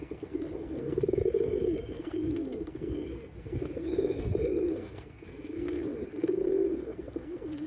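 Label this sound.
pigeon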